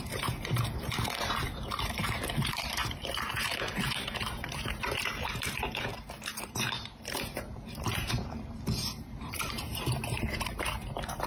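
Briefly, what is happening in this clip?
A dog chewing chunks of cooked meat from a plate.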